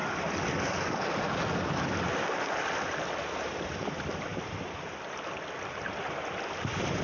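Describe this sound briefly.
Small waves washing over rocks and shallows at a river mouth, surging and falling back in slow swells, with wind on the microphone.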